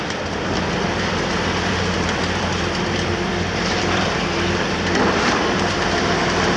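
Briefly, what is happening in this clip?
Liebherr R960 demolition excavator working: its diesel engine runs steadily under a continuous crackle and clatter of crushed concrete and falling rubble, with a faint tone that comes and goes.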